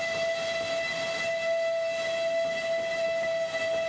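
Mount Washington Cog Railway steam locomotive's whistle blowing one long steady blast over the noise of the moving train.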